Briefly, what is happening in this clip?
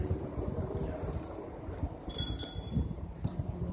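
Continuous low rumbling and rustling noise with scattered clicks.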